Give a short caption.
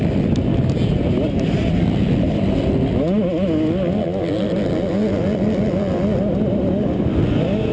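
Motocross bike engine heard from the rider's helmet camera, running hard through a race lap, the revs rising and falling quickly with throttle and gear changes several times.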